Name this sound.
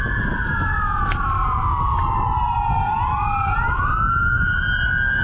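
siren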